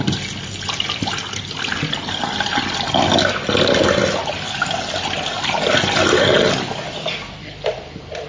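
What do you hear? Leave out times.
Water pouring from a plastic bowl and splashing into a stainless steel sink as the rinse water is drained off washed orchid seedlings.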